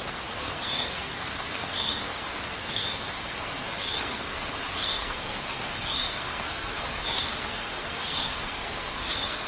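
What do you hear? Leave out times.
Steady gentle rain, an even hiss.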